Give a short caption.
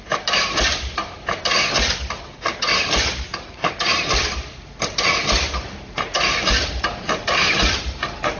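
Pile-driving rig's engine running steadily.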